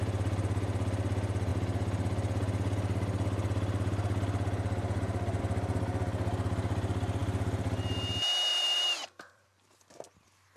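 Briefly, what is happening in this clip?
ATV engine running at low speed, a steady low hum with an even pulse.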